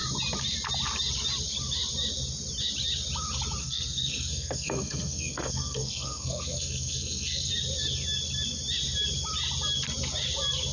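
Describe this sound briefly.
Steady chorus of insects with short bird calls and chirps scattered throughout, and a few soft clicks.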